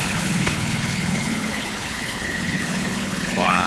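Cargo barge's engine running steadily at reduced throttle as it passes close by, a low even hum with the wash of its propeller in the water. A faint high whine slowly falls in pitch.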